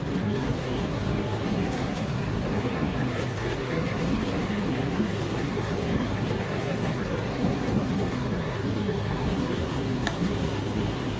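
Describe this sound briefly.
An engine running steadily at constant speed, a low even hum with a slight regular pulsing.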